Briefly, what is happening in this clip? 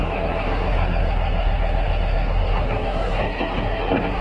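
Massey Ferguson tractor's diesel engine running steadily as its front loader works straw bedding, the low drone dipping briefly now and then.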